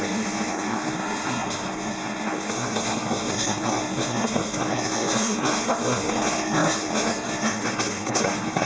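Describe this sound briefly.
Hankai Tramway Mo 351-class tram running over a flat track crossing, its wheels clacking over the gaps in the crossing rails.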